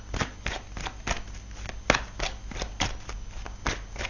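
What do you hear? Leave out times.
A deck of oracle cards being shuffled by hand.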